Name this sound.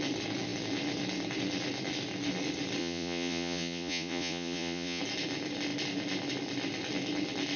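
welder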